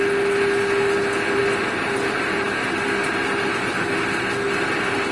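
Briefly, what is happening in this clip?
Hobby CNC router's axis drive motors whining steadily as the machine homes its axes one at a time.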